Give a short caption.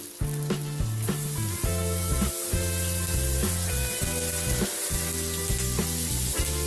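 Compound butter melting and sizzling on the hot side of an oiled steel plancha, with sea bass fillets frying beside it.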